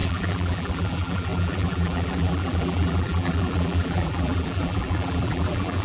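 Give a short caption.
Kubota crawler rice combine harvester running steadily while harvesting: a continuous low engine drone with the clatter of the cutting and threshing machinery, slowly getting louder as the machine comes nearer.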